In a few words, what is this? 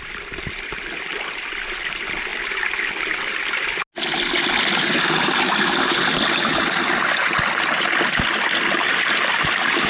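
ambience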